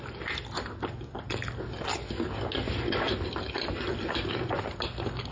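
A person chewing a bite of crispy deep-fried egg roll, with a scattered run of many small, sharp crunches.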